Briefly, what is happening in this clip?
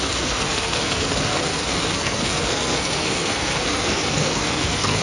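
Small rain-fed stream cascading and splashing down over rocks, a steady rushing of water.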